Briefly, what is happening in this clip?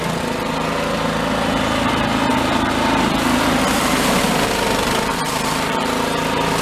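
Toro Snowmaster 724 QXE snowblower's single-cylinder four-stroke engine running under load, its auger and impeller churning through heavy, melted-and-refrozen snow and throwing it out the chute.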